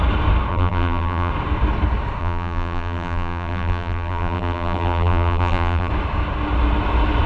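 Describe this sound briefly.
Motorcycle riding at a steady pace.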